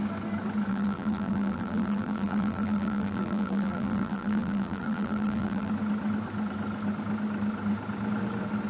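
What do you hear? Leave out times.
Boat engine idling with a steady low hum that does not change in pitch or level throughout.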